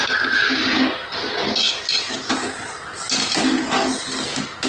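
Metal ladle scraping and clinking against the side of an aluminium pot as thick ada payasam is stirred off the heat, in irregular strokes and taps.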